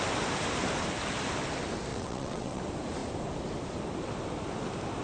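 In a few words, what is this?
ocean waves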